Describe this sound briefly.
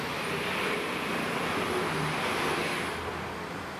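Road traffic passing: motor-vehicle engine drone and tyre noise that swell and fade as vehicles go by.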